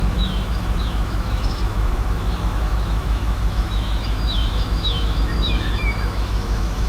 Unnamed Road, Litomyšl, Česko - Outside from inside
Sound of czech birds that I hear every day from a window in my room. Place: Litomyšl